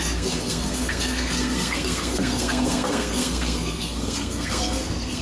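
Kitchen tap running steadily into a sink, an even hiss of water with a faint steady hum beneath it.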